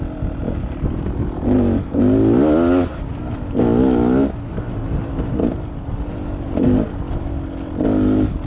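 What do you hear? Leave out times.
Beta Xtrainer two-stroke dirt bike engine running under way on trail.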